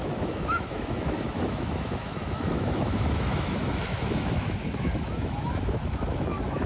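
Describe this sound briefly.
Ocean surf breaking and washing up the shore, a steady loud rush of water, with wind buffeting the microphone.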